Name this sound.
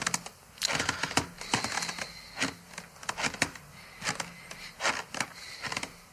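rifle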